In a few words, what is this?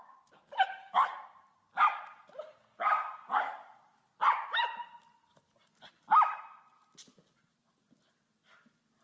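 dog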